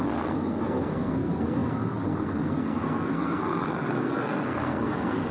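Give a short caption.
A pack of Brisca F1 stock cars racing around the oval, their V8 engines running loud and steady together.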